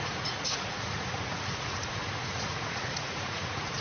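A hand mixing and squeezing crumbly flour-and-ghee dough with water in a plastic bowl: faint rustling, with a couple of small clicks in the first second.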